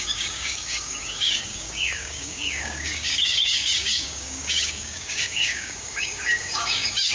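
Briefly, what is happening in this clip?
Birds chirping and whistling with short rising and falling notes over a steady high whine.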